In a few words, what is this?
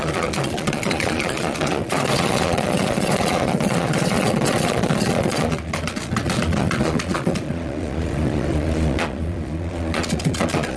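spatula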